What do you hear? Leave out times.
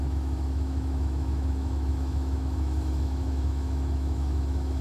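Heavy diesel engines of a Komatsu hydraulic excavator and a dump truck running steadily: a loud, even, low rumble with a steady hum, no breaks or knocks.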